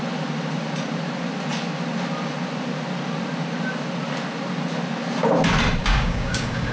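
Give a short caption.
Steady background hum on a framing job.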